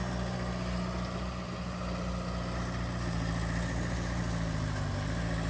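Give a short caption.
Diesel engines of hydraulic excavators, one a Caterpillar E70B mired in a muddy trench, running steadily. The engine note dips and recovers several times as the hydraulics take load.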